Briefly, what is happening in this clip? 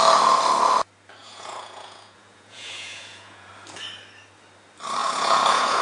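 A person snoring heavily in sleep.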